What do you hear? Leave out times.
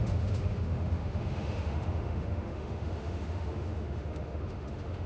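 Inside a Scania Enviro400 MMC double-decker bus under way: a steady low drone of the engine and road noise, with occasional light clicks and rattles.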